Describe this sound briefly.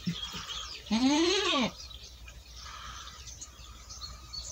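Goats bleating.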